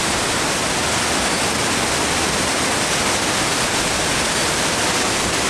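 Waterfall and river water rushing steadily.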